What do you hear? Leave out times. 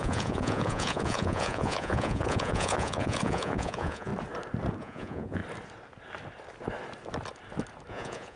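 Footsteps of people moving quickly on hard ground.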